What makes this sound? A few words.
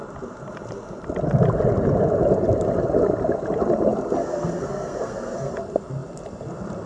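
scuba bubbles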